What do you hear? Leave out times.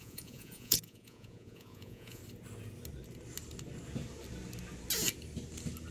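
Plastic zip tie being threaded and pulled tight around rubber hoses, its ratchet giving runs of quick clicks, mixed with small taps and rattles from handling the hoses and fittings. A faint low hum sits underneath.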